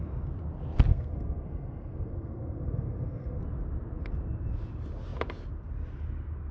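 Handling sounds as a lure is worked out of a white bass's mouth: a sharp knock about half a second in and a couple of lighter clicks later, over a steady low rumble.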